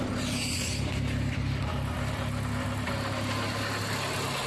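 Turbocharged Dodge Neon's DOHC four-cylinder engine idling steadily, with a light chatter that the owner puts down to a noisy manual transmission, one that quiets with the clutch pushed in. A brief rustle about half a second in.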